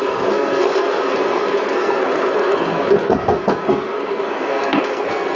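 Black rice cooking off its last water in a nonstick pan on an induction cooktop: a steady hiss with a low hum. About halfway through, a quick run of about five knocks, then one more a second later, from the silicone spatula tapping the pan.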